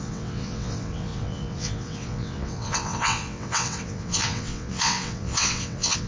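Metal parts clinking together as they are handled, about eight sharp clinks in the second half, over a steady low hum.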